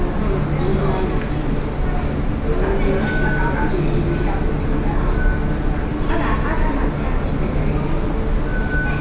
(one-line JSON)
{"title": "Shuanglian Station, Taipei - walking in the Station", "date": "2014-02-06 14:50:00", "description": "walking in the Station, Binaural recordings, Zoom H4n+ Soundman OKM II", "latitude": "25.06", "longitude": "121.52", "timezone": "Asia/Taipei"}